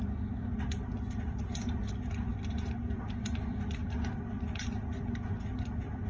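Light scattered clicks and ticks from small plastic toy parts and packaging being handled, with one sharper click about four and a half seconds in, over a steady low hum.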